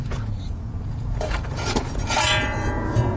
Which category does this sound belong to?
Sound effects > Objects / House appliances